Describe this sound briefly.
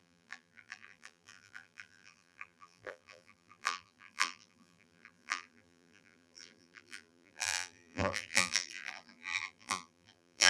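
Plastic toy train trucks being handled and taken apart: irregular clicks and small knocks of hard plastic parts.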